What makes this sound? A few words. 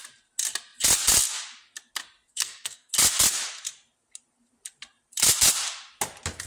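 impact wrench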